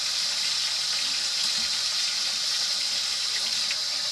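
Steady, even hiss with no change in level, with a couple of faint light ticks.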